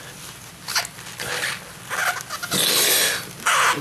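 Knife blade scraping and cutting along a linoleum seam in a few short strokes, the longest and loudest about three seconds in.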